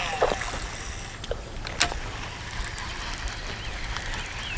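Baitcasting reel just after a cast: the spool's falling whine dies away, a single sharp click comes about two seconds in, then faint ticking as the line is wound in.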